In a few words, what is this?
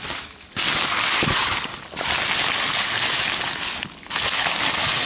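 plastic bag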